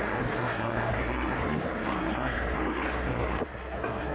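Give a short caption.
Safari truck driving fast over rough ground: engine running hard with a steady low drone, the body and load rattling.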